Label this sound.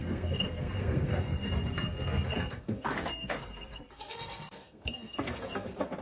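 goat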